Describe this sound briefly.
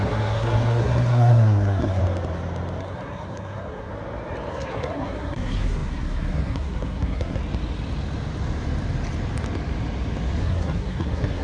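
A car accelerating hard.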